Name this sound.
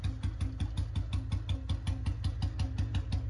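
motorcycle engine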